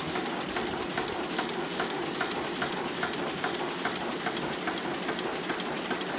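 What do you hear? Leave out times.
FEDA cold heading machines for bolts and screws running, a steady fast rhythmic clatter of repeated heading strokes.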